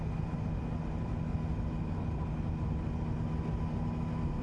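Triumph Sprint ST1050's three-cylinder engine running steadily at cruising speed, heard from a helmet camera with a steady rush of wind and road noise.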